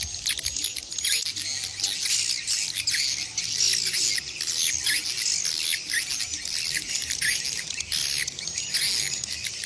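A flock of swiftlets twittering and chirping without pause, many overlapping high calls and clicks. The mix holds adult and chick calls, the kind used to lure swiftlets into a nesting house.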